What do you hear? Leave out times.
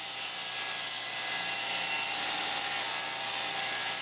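Table saw running steadily, ripping a strip of wood from a board fed along the fence.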